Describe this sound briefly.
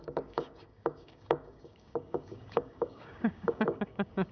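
Horse licking and gnawing at a lick treat in a small plastic tub, its teeth and lips knocking and scraping on the tub in irregular sharp clicks.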